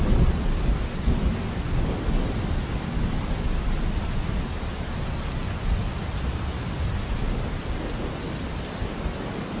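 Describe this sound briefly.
Steady rain with low rolling thunder.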